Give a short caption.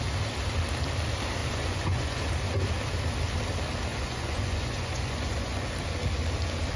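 A pan of sautéed bitter melon, tomatoes and fried milkfish sizzling in oil: a steady hiss with a few sharp pops or ticks.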